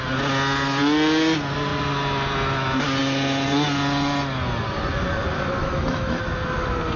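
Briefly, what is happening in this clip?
Honda CR125 two-stroke motocross engine revving up and shifting through the gears, the pitch climbing and dropping with each shift.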